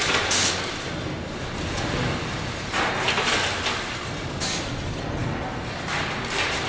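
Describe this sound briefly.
Industrial factory ambience from the basement scrap area of a General Motors stamping plant.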